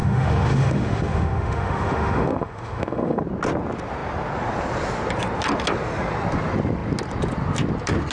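A car door shut with a knock, then light clicks at the trunk lock of a 1993 Cadillac Sedan DeVille, and three sharp clacks as the trunk latch releases and the lid opens.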